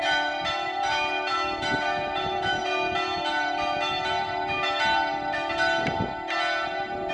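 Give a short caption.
Full peal of three swinging church bells tuned d'', e'' and f-sharp'', their strokes overlapping continuously over a sustained ringing hum.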